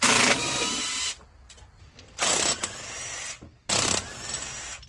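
Cordless impact wrench hammering in three bursts, the first the longest and loudest, loosening bolts on a V8's cylinder head.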